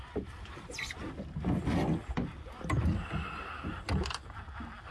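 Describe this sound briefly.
Sea water lapping and slapping against the hull of a small fishing boat, with irregular knocks and bumps.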